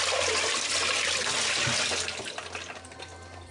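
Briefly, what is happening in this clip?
Kitchen tap running into a sink as a clear plastic food processor bowl is rinsed under it, water splashing in the bowl.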